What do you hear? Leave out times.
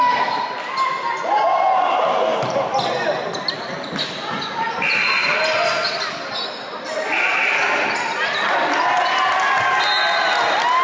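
Basketball game in a large gym: the ball bouncing on the hardwood court among short knocks of play, with voices calling out, all echoing in the hall.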